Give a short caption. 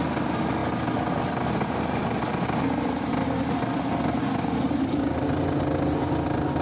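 Kirloskar MegaT 15 power tiller's single-cylinder diesel engine running steadily while its rotary tines till the soil.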